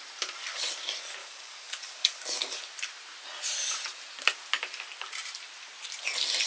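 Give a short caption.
Food being handled in the kitchen: irregular light clicks and short soft scraping, squishing noises.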